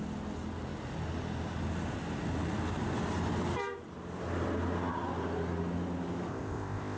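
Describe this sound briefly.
Buses and traffic passing on a road, with bus horns tooting over engine noise.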